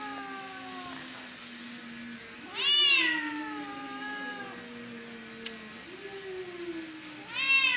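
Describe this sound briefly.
Domestic cat meowing over and over.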